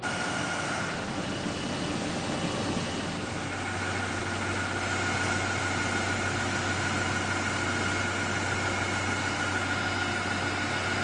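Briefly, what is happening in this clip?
Steady industrial machine noise with a low hum and several high, steady whines.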